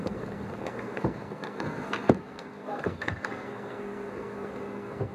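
Roller hockey play: a steady rink background broken by a handful of sharp clacks of sticks and puck, the loudest near the middle, with a steady low hum setting in about halfway.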